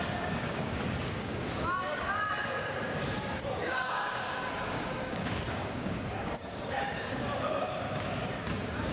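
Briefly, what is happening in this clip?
Basketball game sounds in a gym: the ball bouncing on a hardwood court, with many short, high squeaks from sneakers on the floor and players calling out to each other, all with the echo of a large hall.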